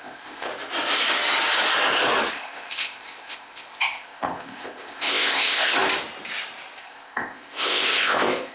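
Low angle jack plane (Quangsheng No.62) cutting along a wooden board in three long rasping strokes, with short knocks between strokes as the plane is set back down. The plane is taking a fairly thick shaving.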